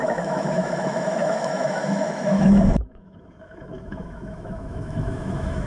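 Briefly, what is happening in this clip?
Underwater sound on a scuba dive: a steady droning hum, like a boat motor heard through the water.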